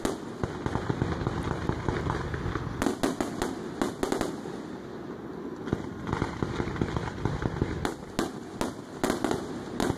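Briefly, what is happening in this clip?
Aerial firework shells bursting in rapid, overlapping bangs that come in dense clusters, over a continuous low rumble.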